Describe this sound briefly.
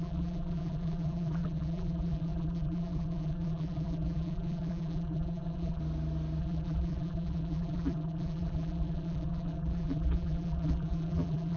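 Bus engine idling, a steady unchanging hum heard from inside the passenger saloon.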